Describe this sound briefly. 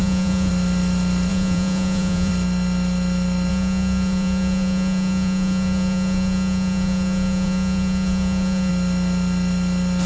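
A steady low-pitched hum with faint overtones, unchanging in pitch and level throughout.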